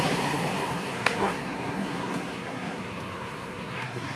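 Honda Supra X 125's single-cylinder four-stroke engine idling steadily, with one sharp click about a second in.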